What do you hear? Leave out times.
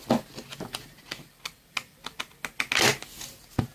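Close-up ASMR paper sounds from a ring-binder notebook: blank pages rustling and being turned, with irregular light taps and a few sharp clicks.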